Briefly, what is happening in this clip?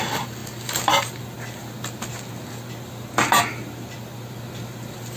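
A knife slicing English cucumber on a cutting board: a few separate knocks of the blade.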